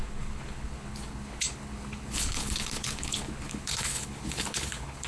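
Clear plastic cookie bag crinkling in a few short, separate rustles as a large cookie is handled and pulled out of it.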